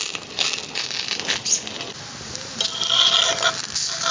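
Sharp metallic clicks and knocks of cookware over a crackling wood fire, then a metal spatula scraping under a roti on an iron tava, with a ringing metallic squeal from about three seconds in that breaks off briefly and returns near the end.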